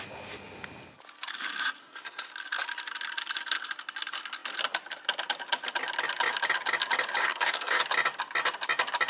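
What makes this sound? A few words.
impact wrench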